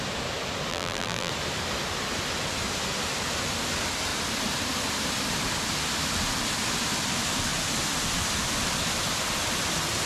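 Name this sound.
waterfall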